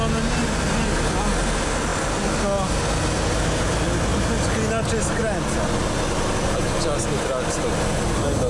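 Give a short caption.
Semi-truck's diesel engine running, heard from inside the cab as the truck moves slowly: a steady low drone.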